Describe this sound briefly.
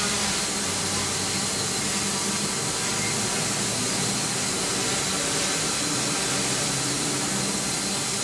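Quanum Venture quadcopter hovering, its electric motors and propellers giving a steady buzz of several tones that drift up and down in pitch with the throttle.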